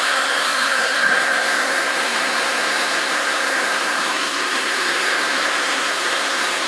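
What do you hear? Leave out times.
Router spindle running at high speed while its bit cuts pink foam board, together with a shop vac drawing the dust off through a hose at the bit: a loud, steady whine and rush.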